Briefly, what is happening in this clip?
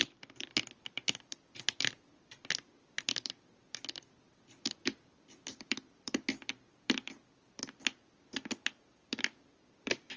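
Long fingernails tapping quickly and irregularly on a hollow hard-plastic face mask, a steady stream of sharp clicking taps.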